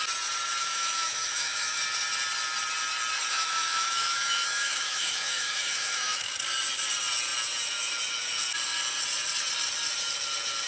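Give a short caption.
A power tool running continuously under load: a high, steady whine whose pitch sags and recovers as it bites into the work.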